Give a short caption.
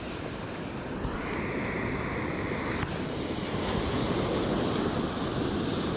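Ocean surf breaking and washing up the beach, with wind buffeting the microphone.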